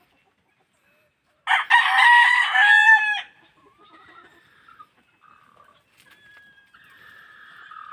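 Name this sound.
rooster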